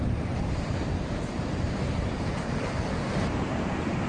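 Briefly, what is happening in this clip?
Ocean surf breaking and washing over coastal rocks, a steady rush of noise with no letup.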